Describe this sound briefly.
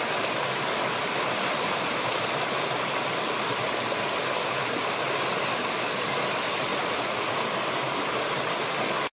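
A large waterfall rushing steadily.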